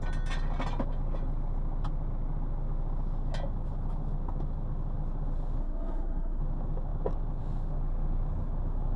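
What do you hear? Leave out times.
Scania 142M's 14-litre intercooled V8 diesel running steadily, heard from inside the cab.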